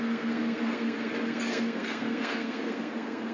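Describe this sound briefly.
Steady, loud mechanical drone of a commercial kitchen, a constant hum under an even rushing noise, as from ventilation fans and open gas burners.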